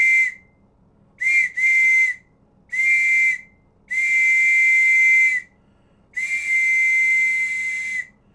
Sound effects > Objects / House appliances
WHSTMech-Blue Snowball Microphone, CU Whistle, Metropolitian, Blow Nicholas Judy TDC
A metropolitian whistle blowing.